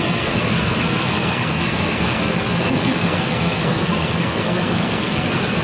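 Steady rushing noise of a hot-spring steam vent jetting steam and spray out of the riverbank across the water, mixed with the flowing stream.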